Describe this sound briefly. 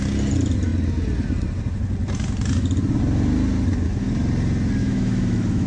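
Quad (ATV) engines running close by, their engine speed rising and falling as the throttle is worked.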